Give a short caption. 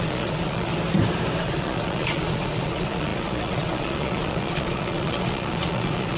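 Kitchen scissors snipping a red hot pepper into a skillet.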